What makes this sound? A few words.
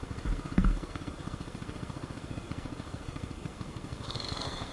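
dirt bike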